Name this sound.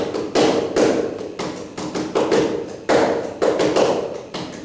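tapping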